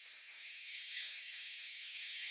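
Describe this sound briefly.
Small waves washing over a pebble shore.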